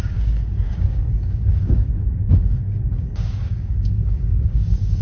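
Low, steady road and engine rumble heard from inside a moving car's cabin, with two short knocks about two seconds in.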